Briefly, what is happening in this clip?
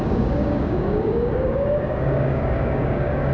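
Electric overhead crane lifting steel plates.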